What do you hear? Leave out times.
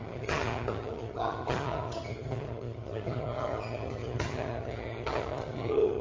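Badminton rackets striking a shuttlecock again and again in a rally, each hit a short sharp crack echoing in a large sports hall.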